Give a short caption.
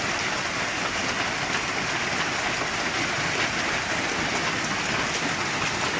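Heavy hailstorm of golf-ball-sized hailstones: a dense, steady clatter of hail pelting the lawn, pavement and parked cars.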